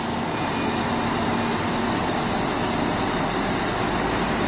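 Rosenbauer Panther 6x6 airport crash tender driving on wet tarmac: its engine runs steadily under a hiss of tyres on the wet surface.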